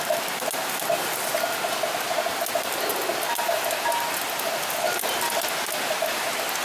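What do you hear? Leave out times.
Wood campfire burning with a low rush and two sharp crackling pops.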